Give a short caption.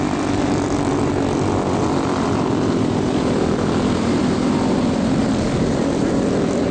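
Several small 120-class youth racing snowmobiles running hard around the course, their engines making a steady high buzz whose pitch falls and rises as the sleds slow for turns and accelerate out again.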